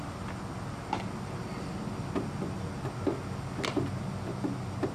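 Thrown baseballs smacking into a leather glove: several sharp pops, the loudest just before four seconds in, over a steady low hum.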